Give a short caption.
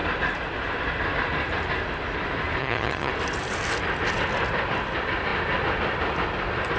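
Freight cars of two trains rolling past at once, empty coal hoppers and autorack cars: a steady rumble and rattle of steel wheels on rail.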